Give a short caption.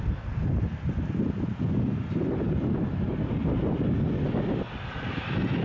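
Twin-engine jet on landing approach passing low overhead.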